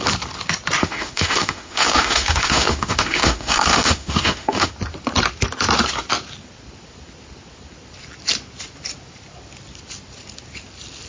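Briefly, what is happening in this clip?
Glossy slime pulled out of a clear plastic compartment tray and squished and stretched by hand: a busy stream of sticky crackles and little pops.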